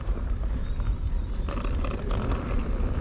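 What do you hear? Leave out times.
Electric mountain bike descending a loose, rocky trail: tyres crunching over gravel and rock, and the bike clattering with many small knocks and rattles, including the rattle that the Fazua 60 motor makes on descents. Heavy wind rumble on the microphone runs underneath.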